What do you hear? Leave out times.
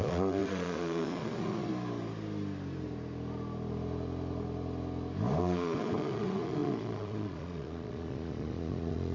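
2018 VW Golf GTI Performance's 2.0-litre turbocharged inline-four being free-revved at a standstill.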